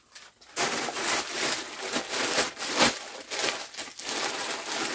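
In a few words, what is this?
packaging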